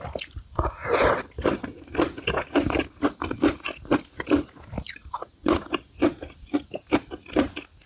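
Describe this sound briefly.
A person chewing and crunching food close to the microphone, as in a mukbang: a steady run of small wet mouth clicks.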